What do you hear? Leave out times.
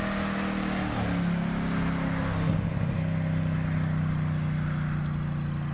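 Ford F-150 pickup driving past.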